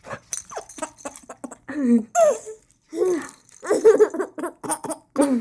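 A six-month-old baby giggling in a string of short bursts, with breathy gasps between the laughs.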